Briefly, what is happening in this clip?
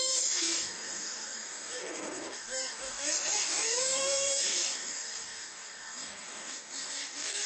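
Radio-controlled truck fitted with chains, its motor whining up and down in pitch with each burst of throttle as it drives over snow. The loudest runs come in two long spells.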